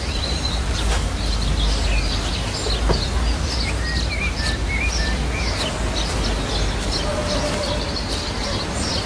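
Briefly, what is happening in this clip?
Outdoor ambience of songbirds chirping and twittering in many short, high calls over a steady background hiss and low rumble.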